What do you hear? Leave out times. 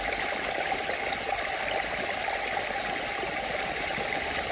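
Small muddy woodland stream flowing steadily down a gully, the water splashing over stones and tangled debris in a continuous, even rush.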